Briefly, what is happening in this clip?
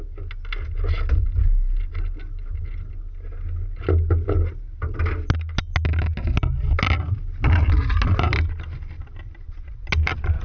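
Steady low rumble aboard a small aluminium fishing boat, with frequent sharp clicks, knocks and rattles of fishing gear being handled on deck.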